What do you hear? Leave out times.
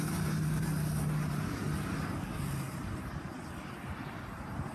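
Small mini bike engine running as the bike moves away.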